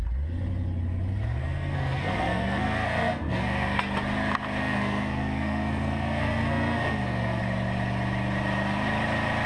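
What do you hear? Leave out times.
Jeep Cherokee XJ's 4.8-litre LS V8 heard from inside the cabin, running low and steady.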